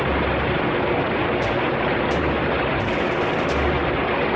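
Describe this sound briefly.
Electric fan running: a steady, even rushing noise with a faint hum, unchanging throughout.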